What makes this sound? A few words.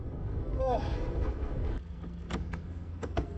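wind noise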